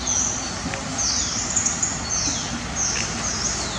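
Forest ambience: a high-pitched animal call repeating about every second and a quarter, each a short buzz followed by a falling sweep, over a steady hiss.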